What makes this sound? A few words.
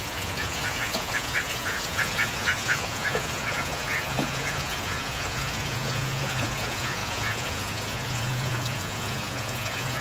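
duck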